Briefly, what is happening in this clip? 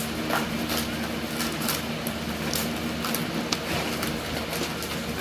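Alaskan Klee Kai puppies playing: scattered clicks and rustles of paws scrabbling on pellet litter and a crinkling plastic bag being nosed and chewed, over a steady low hum.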